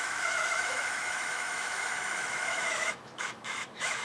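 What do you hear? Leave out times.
DeWalt cordless drill driving a screw into a silicone-filled hole in a fiberglass boat hull.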